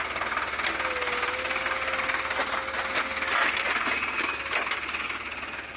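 Tractor diesel engine running at idle, with a thin steady whine and scattered clicks; it gets somewhat quieter over the last two seconds.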